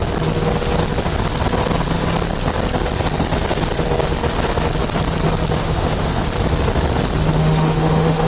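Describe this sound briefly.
Citroën Saxo VTS engine heard from inside the cabin while driven hard around a track. Its pitch climbs and falls with throttle and gear changes, over steady road and wind rush.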